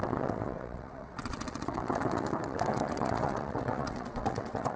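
Paintball markers firing rapid strings of shots, a fast crackle of many overlapping shots. The crackle thins briefly about a second in and builds again toward the end.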